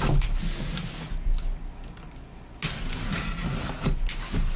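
Gloved hands handling a cardboard box: scraping and rustling of cardboard, with a sudden louder scrape about three seconds in.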